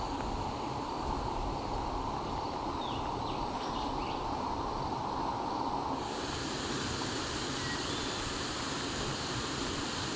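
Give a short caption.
Outdoor ambience: a steady wind rumble on the microphone under a steady high insect hiss, with a few brief bird chirps.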